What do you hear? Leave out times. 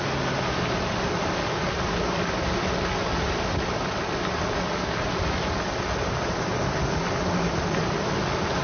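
Steady splashing hiss of a pond's spray fountain falling back onto the water, with some low wind rumble.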